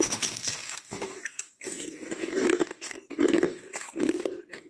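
Crushed ice crunching and crackling in irregular bursts: a rough grinding stretch at first, then several louder crunches in the second half.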